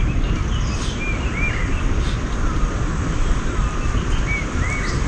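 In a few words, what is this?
birds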